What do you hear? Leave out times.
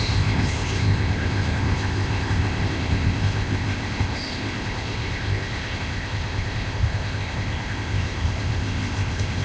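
Loaded freight hopper cars rolling past on the rails: a steady, loud low rumble of steel wheels on track, with faint high wheel squeal over it.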